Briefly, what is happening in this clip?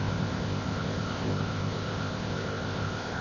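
Bank of Vacon NXP 900 kW variable-frequency drive cabinets running, their cooling fans rushing with a steady low hum and a thin, higher whine over it.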